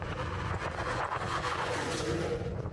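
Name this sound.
wind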